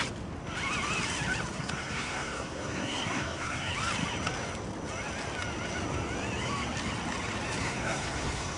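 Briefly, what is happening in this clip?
Electric motor and gearbox of a scale RC crawler whining, the pitch rising and falling with the throttle as it climbs through undergrowth, with several short bursts of brush and twigs scraping against the truck.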